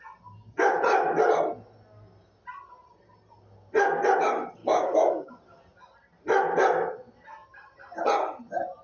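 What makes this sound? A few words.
dog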